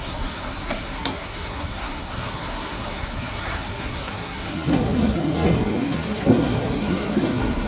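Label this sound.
thunderstorm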